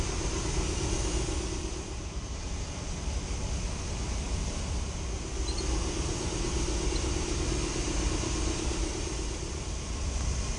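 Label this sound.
machinery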